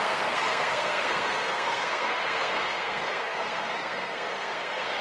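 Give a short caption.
Container freight train's wagons rolling along the track and drawing away, the rolling noise growing steadily fainter.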